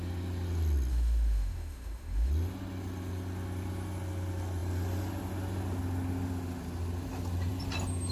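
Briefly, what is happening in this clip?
Komatsu PC210-8 excavator's diesel engine working under hydraulic load while digging and swinging.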